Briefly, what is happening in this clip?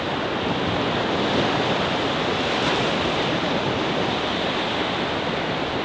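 Small Baltic Sea waves breaking and washing onto a sandy, boulder-strewn shore: a steady surf wash with slight swells in loudness as waves come in.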